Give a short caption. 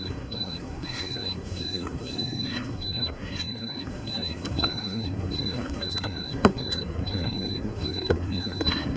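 Cabin noise inside a 2014 Datsun on-Do on the move: engine and road rumble under a faint, evenly pulsing high tone.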